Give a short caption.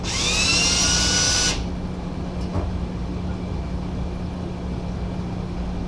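Electric drill run in two short bursts, each spinning up with a rising whine.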